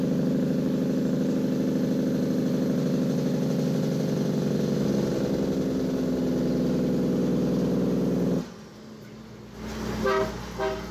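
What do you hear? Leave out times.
Cummins N14 diesel truck engine running under way, heard from inside the cab.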